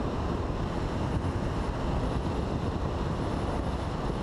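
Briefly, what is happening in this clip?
Steady wind noise on the microphone of a Yamaha 250 dual-sport motorcycle riding at road speed, with the engine running underneath.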